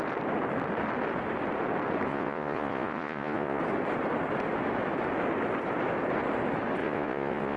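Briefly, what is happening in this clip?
Steady rushing noise of a mountain bike descending a dirt singletrack: wind buffeting the camera microphone, mixed with the tyres rolling over the dirt, with occasional faint clicks.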